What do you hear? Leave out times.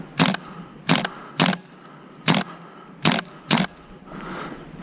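Airsoft gun firing single shots: eight sharp cracks spaced unevenly.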